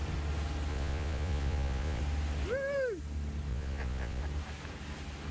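Motorboat engine running steadily under way, with wind and water noise. About three seconds in, a short cry rises and falls in pitch.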